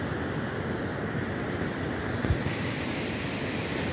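Steady wind rushing over the microphone while moving along an open road, with a brief low thump about two and a half seconds in.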